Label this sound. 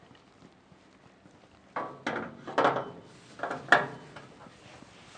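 ladder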